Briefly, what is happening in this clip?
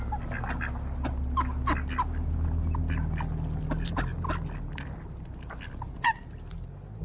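Flock of mallard ducks quacking on the water, with many short calls scattered throughout.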